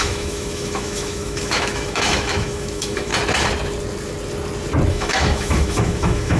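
Metal tongs clicking and knocking against a frying pan as sauced fettuccine is tossed, in scattered strokes with a louder cluster of knocks about four and a half seconds in, over a faint steady hum.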